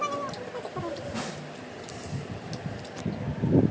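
A brief high-pitched call at the very start, sliding in pitch over about half a second, followed by a short rustle and faint low sounds.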